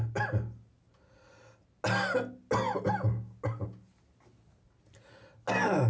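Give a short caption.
A person coughing in six bouts, each a quick run of a few loud coughs, with short quiet gaps between them: a morning cough brought on by catarrh, phlegm in the airways.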